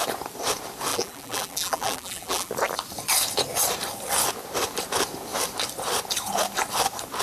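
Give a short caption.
Ice being bitten and chewed: a dense, continuous run of sharp crunches and cracks as the ice breaks between the teeth.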